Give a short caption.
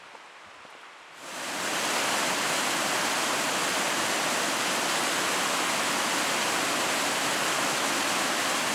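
River water rushing over rocks in a white-water cascade.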